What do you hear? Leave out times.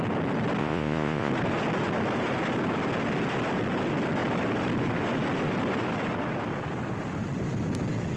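Passenger train running along the track, heard from an open carriage window: a loud, steady rumble of wheels on rails mixed with wind on the microphone.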